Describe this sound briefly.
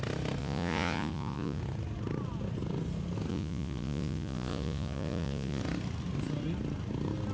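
Motorcycle engines running and revving during stunt riding, the pitch rising now and then as the throttle opens, with voices mixed in.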